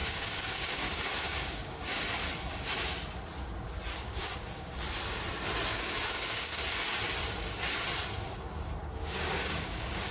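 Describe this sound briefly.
Garden fork raking and tossing dry fallen leaves.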